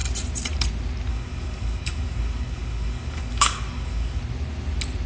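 A few short, sharp clicks over a low steady rumble. The loudest click comes about three and a half seconds in.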